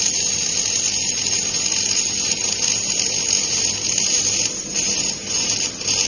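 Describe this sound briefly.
MIG welding arc on a steel pipe fitting: a few short sputtering starts.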